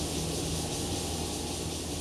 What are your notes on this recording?
Air-conditioning noise, Cicadas cry, Zoom H2n MS+XY